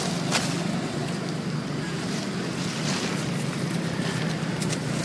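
Rustling and crackling of dry leaves and undergrowth as someone moves through them with the camera, with a few sharper crackles. Underneath is a steady hiss of wind on the microphone.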